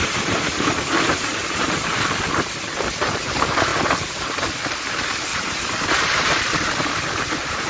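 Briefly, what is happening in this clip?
Wind buffeting the microphone in gusts over a steady rush of water.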